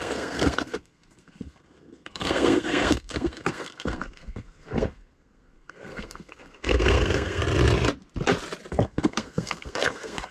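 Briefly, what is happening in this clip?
Utility knife slitting packing tape on a cardboard box.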